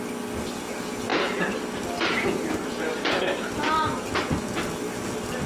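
A few sharp knocks or clatters, about a second apart, the loudest about a second in, with a short bit of voice in the middle.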